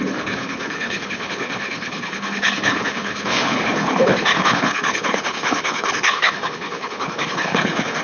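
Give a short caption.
A cat panting, breathing fast with its mouth open, winded from energetic play.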